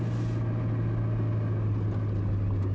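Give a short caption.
Ural truck's engine running steadily while driving, heard from inside the cab as a constant low hum.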